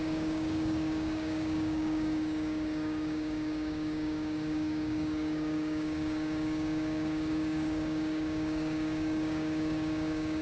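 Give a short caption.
Electric motor and propeller of a foam RC plane in flight, heard close up from on board: a loud, steady whine at one constant pitch with overtones, over a hiss of rushing air.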